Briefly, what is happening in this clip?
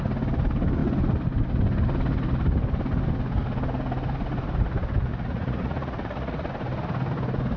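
Westland Sea King helicopter hovering low, its rotors and twin turbine engines running with a steady low drone.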